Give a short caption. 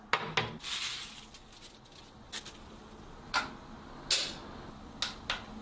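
Wooden bath tray and other bathroom items being handled and set in place: a series of sharp knocks, clicks and clinks.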